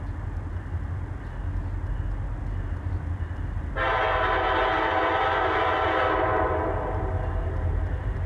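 Air horn of an approaching freight train's locomotive: one long blast starting suddenly about four seconds in, held for about two and a half seconds, then fading, over a low steady rumble.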